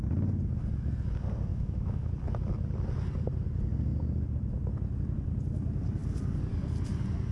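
ATV engine idling steadily, with wind buffeting the microphone.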